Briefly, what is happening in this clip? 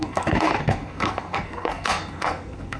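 Plastic blister packaging crinkling and clicking as a mystery-figure compartment is picked and peeled open by hand: a run of irregular sharp crackles of uneven loudness.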